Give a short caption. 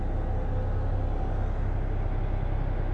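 Truck diesel engine running steadily to power the hydraulics of an Amco Veba knuckle-boom crane, with the hydraulic hum shifting in pitch as the boom is moved by remote control.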